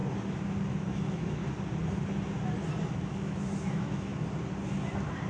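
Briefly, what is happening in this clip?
R142 subway car running between stations, heard from inside the car: a steady, loud rumble of wheels on rails and the car's running gear that holds even throughout.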